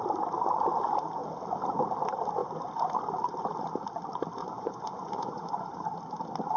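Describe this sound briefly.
Underwater ambience on a reef: a steady gurgling water noise with many scattered sharp clicks and crackles.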